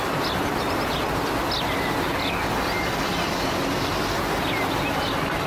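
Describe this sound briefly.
Outdoor ambience: a steady background hiss with many short, high bird chirps scattered throughout.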